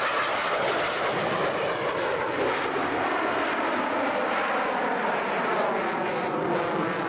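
CF-18 Hornet's twin General Electric F404 jet engines running loud and steady as the fighter pulls up into a vertical climb. A whining tone within the jet noise glides lower as the aircraft climbs away.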